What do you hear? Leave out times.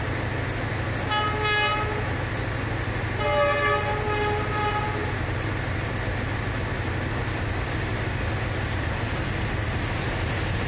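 Diesel locomotive idling with a steady low rumble.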